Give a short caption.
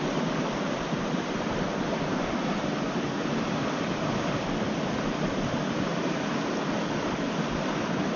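Creek water running over rocks, a steady rush without a break.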